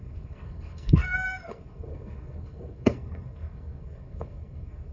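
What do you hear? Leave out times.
Exotic Shorthair kitten meowing repeatedly.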